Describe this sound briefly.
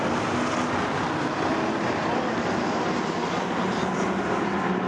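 A pack of bomber-class stock cars racing on a short oval track, their engines making a loud, steady drone that holds without a break.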